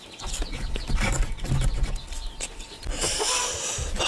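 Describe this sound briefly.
A person chewing close to the microphone, with a run of sharp clicks and wet mouth smacks.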